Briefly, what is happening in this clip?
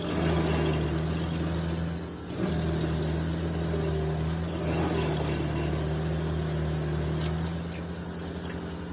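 Rayco RG100X stump grinder running hard while its cutter wheel grinds an oak stump. The engine note dips and recovers several times under the load.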